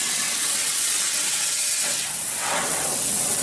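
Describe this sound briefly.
Hypertherm Powermax45 plasma cutter running, a steady loud hiss of air and arc as the torch cuts through the sheet-steel quarter panel.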